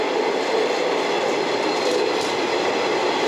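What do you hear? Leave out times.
JNR 115 series four-car electric train running into a station and slowing, its wheels rumbling and clattering as the cars pass close by.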